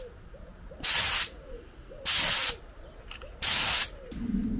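Compressed-air paint spray gun with a cup underneath, fired in short bursts of hissing spray: four bursts of about half a second each, roughly one every 1.3 seconds. A low steady hum starts up near the end.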